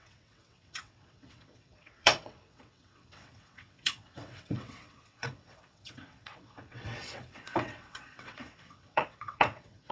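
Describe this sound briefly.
Wooden spatula scraping kimchi fried rice out of a pan and knocking against the pan and bowl, with wooden spoons clinking on ceramic bowls.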